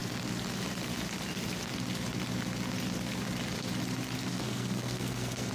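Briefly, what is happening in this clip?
Steady rain falling, a continuous hiss with many small drops ticking on hard surfaces, over a steady low hum.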